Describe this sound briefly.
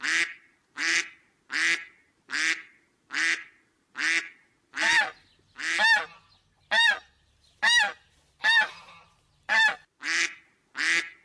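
Duck quacking.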